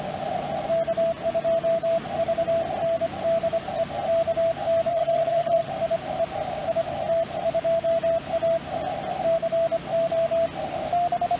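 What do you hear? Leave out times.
Morse code (CW) from an amateur radio transceiver: one steady mid-pitched tone keyed on and off in rapid dots and dashes over radio static.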